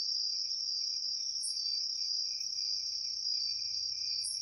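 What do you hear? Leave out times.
A dense, steady chorus of night insects trilling.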